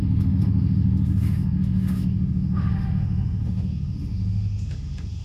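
A steady low, engine-like rumble that eases a little near the end.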